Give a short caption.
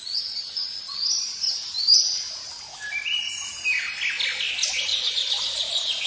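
Songbirds singing: repeated short, high chirping phrases that step up and down in pitch.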